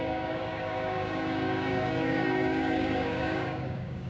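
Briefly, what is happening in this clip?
Diesel locomotive horn of an approaching Norfolk Southern GE ES44AC freight train sounding in long blasts.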